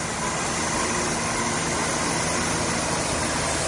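Heavy diesel engine running steadily and low, from a loaded Tata timber lorry climbing a hairpin bend.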